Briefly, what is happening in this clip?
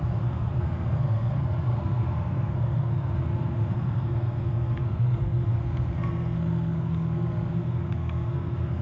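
Steady, loud low rumble with a faint constant hum running through it, with no clear bird calls standing out.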